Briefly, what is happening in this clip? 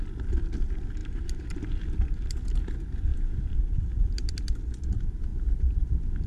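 Mountain bike riding over a rough track: a steady low rumble of wind and ground on the microphone, with scattered clicks and rattles from the bike.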